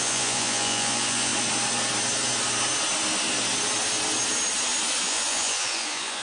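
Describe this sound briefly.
Ryobi corded circular saw starting up and cutting a long straight line through a plywood sheet: a steady high whine over the blade's cutting noise.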